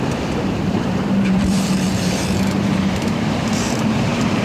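Steady hum of a boat motor, its pitch wavering slightly, over a background of wind and water noise.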